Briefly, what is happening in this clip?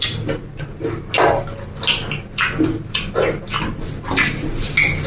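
Soft, wet chewing and mouth smacks of a person eating rice and curry by hand, with faint scattered clicks as fingers work the rice on the plate.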